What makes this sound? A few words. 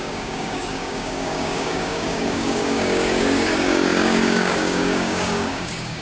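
vehicle engine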